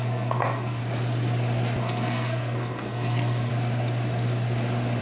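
A steady low hum under a short clatter about half a second in, then soft sounds of hands tossing cubed raw fish and chopped vegetables in a glass bowl.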